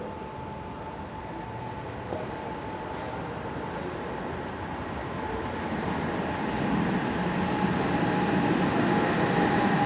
Grote Markt, Den Haag - trams in de tramtunnel